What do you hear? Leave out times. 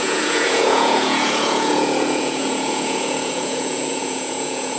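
A motor engine passes.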